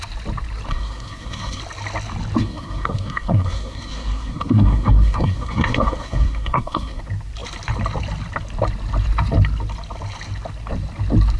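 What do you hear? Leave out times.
Double-bladed kayak paddle strokes dipping and splashing on alternate sides of a sit-on-top kayak, with sharp knocks and a low rumble.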